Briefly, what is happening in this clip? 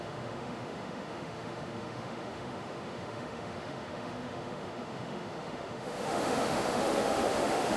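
Steady rush of the South Yuba River's flowing water.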